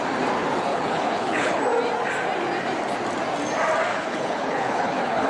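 Small dogs giving a few short yaps over the steady chatter of a crowd in a large hall.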